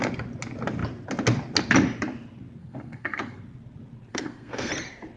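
Front door's lever handle and latch clicking and rattling as the door is unlatched and swung open: a quick run of sharp clicks and knocks, then a few more.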